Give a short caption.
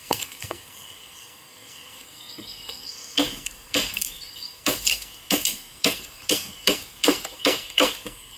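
Knife blade chopping a point onto a green wooden stake held against a log.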